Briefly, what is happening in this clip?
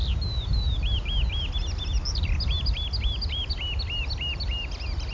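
Evening chorus of many songbirds: a dense mix of high chirps, whistles and trills.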